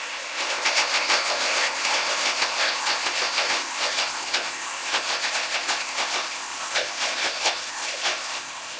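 Countertop blender running, puréeing a thick, creamy tofu and spinach filling; the motor comes up to speed about half a second in and winds down near the end.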